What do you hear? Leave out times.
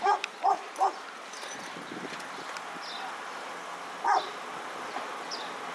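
A dog barking: three quick barks.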